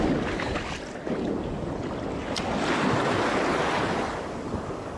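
Small waves washing up over the sand in the shore break, surging twice, with wind buffeting the microphone. A single sharp click about two and a half seconds in.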